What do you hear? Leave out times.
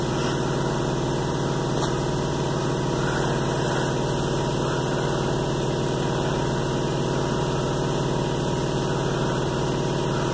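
Cat purring in a steady low rumble while one cat licks another's fur.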